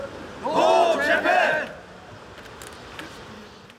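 A group of people shouting a slogan together in one short burst, about half a second in; then faint background noise that fades out near the end.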